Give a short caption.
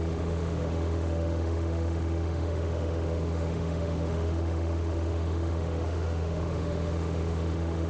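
Cub Crafters Carbon Cub FX3's 186 hp four-cylinder fuel-injected CC363i engine (Lycoming YIO-360) and Hartzell composite constant-speed propeller running steadily at cruise power, about 2490 rpm, heard from inside the cockpit.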